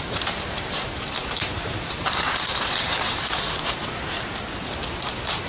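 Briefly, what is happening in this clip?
Newspaper rustling and crinkling as it is handled, with scattered sharp clicks of scissors.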